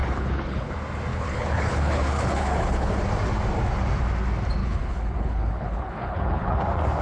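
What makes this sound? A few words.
engine brake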